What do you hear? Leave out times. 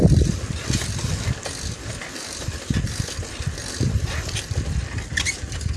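Bicycle riding along a paved lane: low gusty rumble of wind on the microphone, with the bike's light rattling and a few sharp clicks.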